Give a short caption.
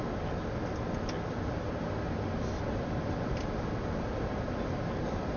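Steady rushing flight-deck noise of a Boeing 737-800 in flight on approach, with a few faint clicks.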